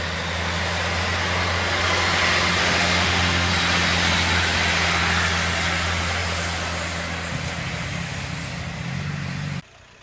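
Two-car diesel multiple unit passing at speed: a steady low diesel engine hum under the rush of wheels on rail, loudest as it goes by and easing off as it draws away. The sound cuts off abruptly near the end.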